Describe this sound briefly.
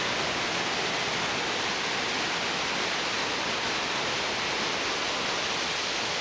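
Choppy ocean waves breaking over a rock shelf, a steady loud rush of surf and churning white water.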